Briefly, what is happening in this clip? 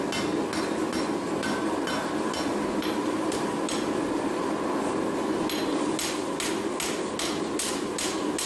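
Hand hammer forging a red-hot Japanese knife blade on an anvil.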